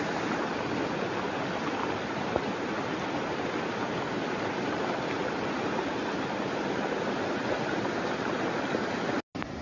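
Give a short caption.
Fast-flowing floodwater rushing steadily.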